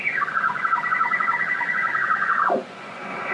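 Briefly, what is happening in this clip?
Icom IC-781 transceiver's speaker receiving single-sideband signals on the 20-metre band while its tuning knob is turned, over steady band hiss. The off-tune signals glide down in pitch as the dial passes them.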